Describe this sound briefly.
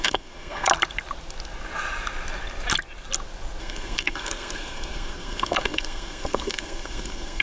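Seawater sloshing and splashing around a waterproof action camera held at the surface, dipping in and out of the water, with irregular sharp clicks and knocks.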